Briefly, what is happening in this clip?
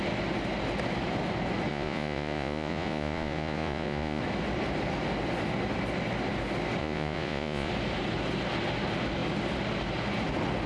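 Cabin noise of a 500 series Shinkansen running steadily: an even rumble and rush, with a faint steady high whine above it.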